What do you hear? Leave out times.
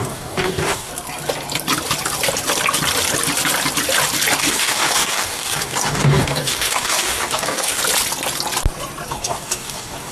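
Tap water running and splashing into a plastic basin of sea grapes being rinsed by hand, with extra water poured in from a plastic jug.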